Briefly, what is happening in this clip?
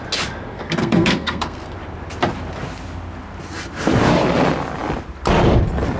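Scattered clicks and a rustling swell.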